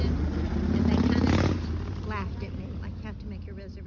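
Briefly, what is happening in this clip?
A car driving past close by on the street.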